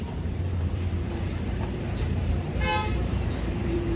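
Steady low rumble of road traffic, with one short vehicle horn toot about three seconds in.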